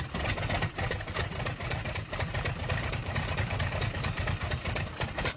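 Cessna 195's radial engine just after catching on a start, running with a rapid, uneven popping over a low rumble, with a brief dip about five and a half seconds in. It is the first run after a carburetor rebuild that replaced a leaking float needle valve, which had been flooding the engine rich and stopping it from starting.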